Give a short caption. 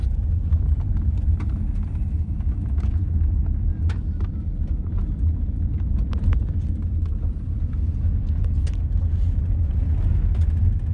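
Steady low road rumble and engine drone inside a vehicle driving on a dirt and gravel road, with a few faint ticks scattered through it.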